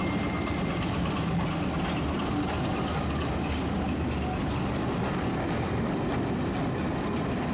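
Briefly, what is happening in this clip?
Class 73 electro-diesel locomotive passing close by on its diesel engine, hauling passenger coaches whose wheels clickety-clack over the rail joints.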